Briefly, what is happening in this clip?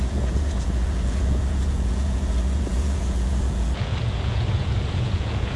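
Wind on the microphone and water rushing along the hull of a wooden cutter under way.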